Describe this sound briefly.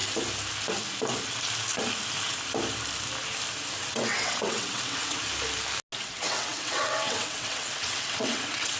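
Boneless chicken cubes sizzling in oil in a frying pan.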